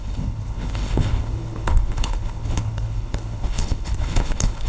Hazel Tindall knitting with a belt, Aith, Shetland Islands, UK - Hazel Tindall - crowned the World's fastest knitter in 2008 - knitting with a traditional Shetland knitting belt
In 2008, Hazel Tindall won the International Championship for the World's Fastest Knitter, completing 262 stitches in under 3 minutes, which is completely amazing, and definitely a knitting speed to aspire to! In Shetland, knitters have traditionally knitted garments with the aid of a special belt. The belt is made of leather and has a stuffed cushion with holes in it, stuffed with horsehair. Into this stuffed cushion, the knitter can shove the end of a very long steel needle, freeing up the hand which would have otherwise held that needle, and holding the garment firmly in place while the knitter progresses with it. Many of the traditional Shetland garments such as "allovers" (sweaters covered all over with a coloured pattern) are knit on long steel needles in this way. Hazel has a beautiful collection of old knitting belts, many of which are worn and show signs of being damaged by repeatedly having sharp steel needles shoved into them!
7 August 2013, ~10:00